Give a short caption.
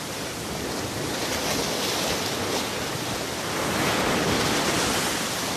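Ocean surf: waves rolling in and breaking on a shore.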